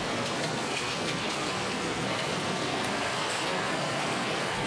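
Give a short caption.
Tsunami floodwater surging through a town: a steady, even rushing hiss like heavy rain.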